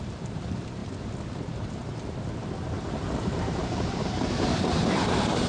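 Rumbling noise of the field of trotters and their sulkies approaching at the start of the race, growing steadily louder, with a hiss building over it in the last couple of seconds.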